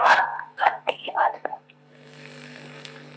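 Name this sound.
woman's voice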